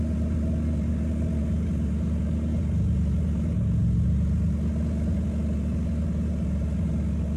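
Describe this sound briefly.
Turbocharged Nissan Hardbody pickup's engine idling steadily under the open hood, with two slight swells in the idle.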